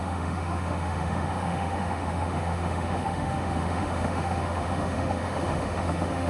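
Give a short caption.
Shantui DH17 crawler bulldozer's diesel engine running steadily while the dozer pushes dirt.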